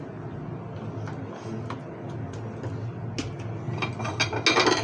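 Kitchenware being handled on a counter: scattered light clicks and knocks, then a dense run of rapid scraping, crackling clicks in the last second or so, over a low steady hum.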